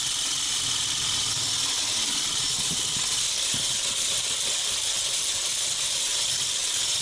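Hand-held stick blender whipping egg whites in a stainless steel bowl, its motor running at a steady high whir, then switched off near the end.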